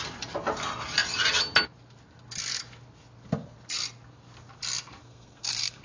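Socket ratchet on a long extension backing out a steel transmission bell-housing bolt. About two seconds of dense clicking and scraping, then short bursts of ratchet clicks roughly once a second.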